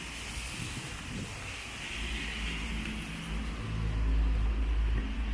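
Steady hiss of rain on a wet street, with a motor vehicle drawing near: its engine rumble builds from about halfway through and is loudest near the end.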